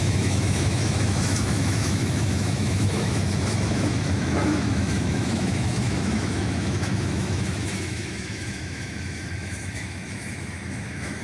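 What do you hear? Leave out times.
Norfolk Southern freight train passing a grade crossing.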